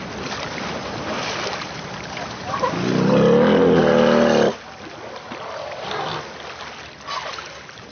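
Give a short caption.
Wind buffeting the microphone over outdoor ambience.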